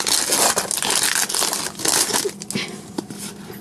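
A foil Pokémon trading-card booster pack being torn open and crinkled in the hands: a dense run of crackles that thins out over the last second or so.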